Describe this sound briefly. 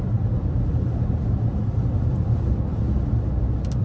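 Steady low rumble of a car's tyres and engine heard from inside the cabin while driving at highway speed on rain-wet pavement.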